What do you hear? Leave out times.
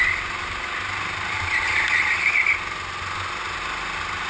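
Indoor racing go-kart heard from on board, its motor running steadily with a pitch that rises and falls with speed through the corners, and a few brief higher squeals along the way.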